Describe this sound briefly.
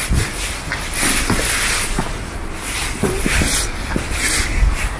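Footsteps of someone walking.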